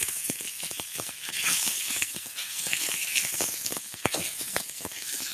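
Chicken kebabs sizzling on a smoking-hot ridged griddle pan, with many light clicks and knocks as the metal skewers are lifted off the pan.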